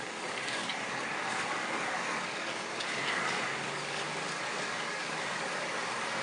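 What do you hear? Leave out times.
Model railway train running.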